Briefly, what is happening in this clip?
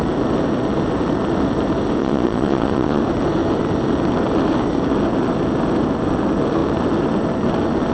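Twin-engine RC plane in flight, heard from its onboard camera: a steady rush of airflow mixed with the hum of its motors and propellers.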